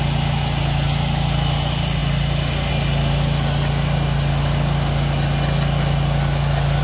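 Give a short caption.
Delivery truck's engine running steadily while the cabin is moved into place.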